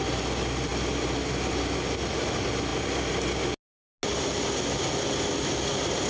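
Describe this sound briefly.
Steady engine and road noise inside a moving vehicle: a low drone with an engine hum that rises and falls slowly in pitch.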